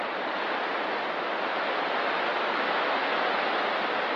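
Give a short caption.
Ocean surf washing in as a steady rushing hiss that rises and falls only slightly.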